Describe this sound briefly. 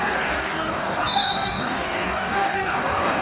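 Crowd chatter echoing in a large gym hall, with several short high squeaks from wrestling shoes on the mat and occasional thuds as two wrestlers grapple.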